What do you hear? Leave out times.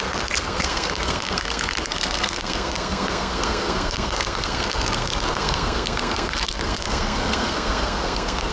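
River water rushing over a shallow riffle, a steady noise of running water, with scattered sharp close-up clicks and crackles from hands handling a plastic bait packet.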